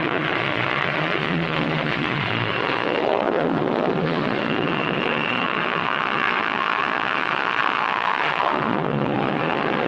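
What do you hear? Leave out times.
Jet aircraft engines running at high power for catapult launches on a carrier flight deck: a loud, steady rush with a faint high whine that comes and goes.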